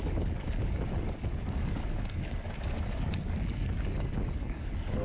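Wind buffeting the microphone over the rumble and rattle of mountain-bike tyres rolling fast down a rough gravel dirt track, with many small clicks from loose stones.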